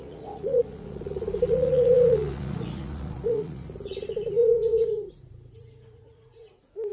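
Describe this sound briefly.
Barbary dove (puter pelung) cooing repeatedly.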